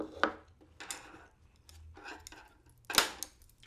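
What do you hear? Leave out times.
Chopsticks and a spoon clicking and tapping against bowls as food is picked up: a string of separate short clicks.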